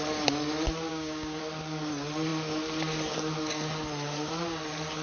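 Small quadcopter drone's propellers humming steadily as it flies low, the pitch wavering slightly, with a couple of sharp snaps about half a second and half a second in.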